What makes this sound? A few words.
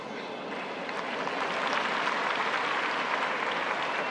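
applause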